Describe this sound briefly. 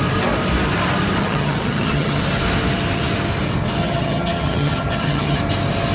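Dr. Fritsch laser welding machine welding diamond segments onto a saw blade's steel centre.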